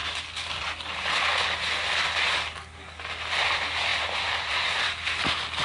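Paper napkin rustling and crumpling as greasy fingers are wiped, in two longer spells with a few sharp crinkles.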